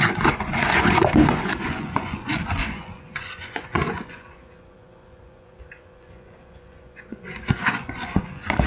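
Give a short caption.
A paper takeout bag and box being handled and unpacked: paper rustling and crinkling with sharp crackles.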